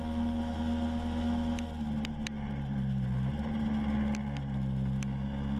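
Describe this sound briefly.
Scooter engine running as it climbs a mountain road, holding a steady pitch for long stretches.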